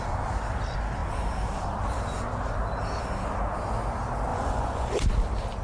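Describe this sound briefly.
A golf iron striking a ball off turf.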